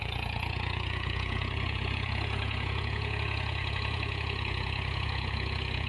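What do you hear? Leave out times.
Farm tractor's diesel engine running steadily under load, pulling a tine cultivator and wooden levelling plank through tilled soil.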